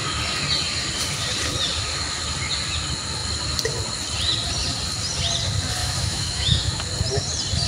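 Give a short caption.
Riverside ambience: many short bird chirps scattered throughout, over a steady low rumble and a thin steady high tone.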